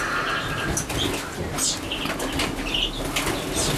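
Small aviary finches fluttering their wings faintly, with a few short, high chirps.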